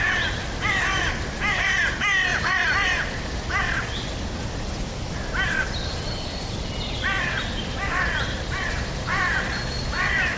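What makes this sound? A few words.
crow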